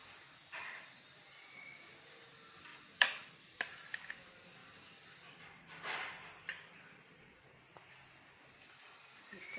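Metal spoon stirring amla pickle in a stainless steel bowl, with a few sharp clinks of spoon against steel. The loudest clink comes about two and a half seconds in, followed by several smaller ones, and there are brief scraping sounds.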